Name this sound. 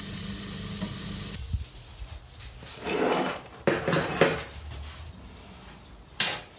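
sizzling fish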